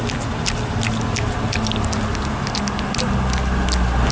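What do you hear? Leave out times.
A cat chewing and licking soft boiled chicken skin.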